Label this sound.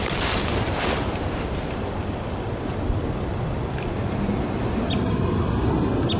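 horse hooves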